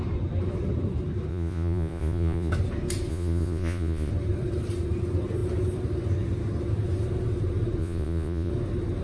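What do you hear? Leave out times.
Steady low rumble of a ferry's engines while it is underway.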